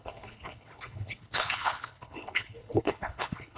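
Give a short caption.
Close-miked eating sounds: a person chewing and biting food.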